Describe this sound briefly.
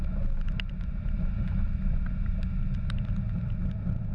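Quad bike (ATV) engine running steadily as the bike rides along a wet, rocky track, heard as a heavy low rumble, with scattered sharp ticks throughout.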